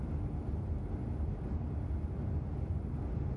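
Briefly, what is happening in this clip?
Steady low road and engine rumble inside a car's cabin while cruising on a dual carriageway, unchanging throughout.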